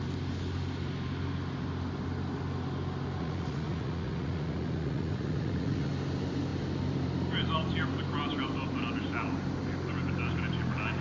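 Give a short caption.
A steady low mechanical hum, like a running engine, throughout.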